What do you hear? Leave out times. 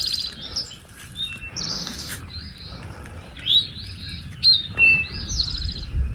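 Songbirds singing in a dawn chorus: many short chirps and whistled phrases overlapping throughout.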